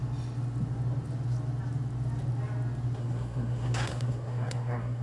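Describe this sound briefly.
A steady low machine hum with scattered sharp clicks and clatter, and faint voices in the background.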